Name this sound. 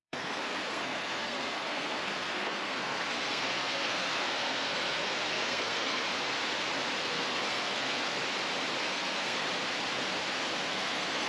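waterfall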